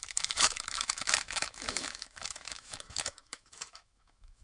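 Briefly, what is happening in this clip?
Foil wrapper of a Pokémon Sword & Shield booster pack being torn open by hand and crinkled.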